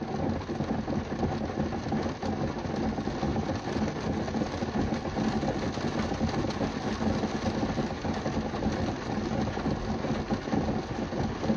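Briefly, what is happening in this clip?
Rain hitting a car's roof and windows, heard from inside the car: a dense, steady patter of drops.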